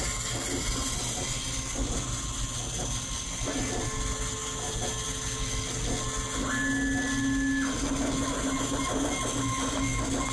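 Homemade 8mm film telecine running: its hobby servo steps the film through the 3D-printed gate with a chirpy, ratcheting mechanical sound. Behind it, a 3D printer's motors hum at steady pitches that change every few seconds.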